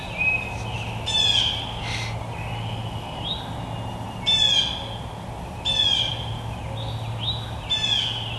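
Wild birds calling: several short, rattly, downward calls a second or two apart, with rising whistled notes in between, over a steady low hum.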